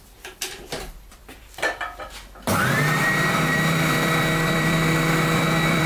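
A few light knocks, then nearly three seconds in a Triton oscillating spindle sander is switched on: its motor whine rises quickly and then runs steadily as the sanding drum spins and oscillates.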